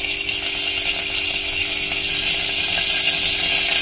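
Paneer cubes sizzling in hot oil in a pot: a steady frying hiss that grows a little louder as more cubes go in.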